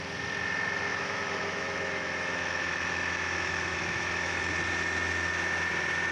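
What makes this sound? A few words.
truck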